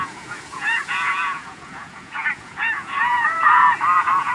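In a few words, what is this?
geese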